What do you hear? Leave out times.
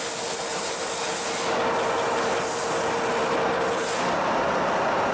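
Lagun FTV-4 knee mill running under power, a steady mechanical whine from its gear-driven drive.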